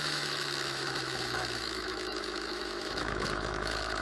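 Kart engine off the throttle, its note falling steadily as the kart slows. About two and a half seconds in it fades into a low rumble with wind and tyre noise.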